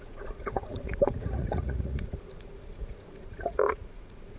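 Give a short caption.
Muffled water sounds heard through a camera held under and around the sea surface while snorkeling.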